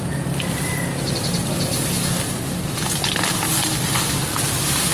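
Tall grass rustling, with a few sharp crackles and snaps about three to four and a half seconds in, as a person pushes through and crouches in it, over a steady low hum.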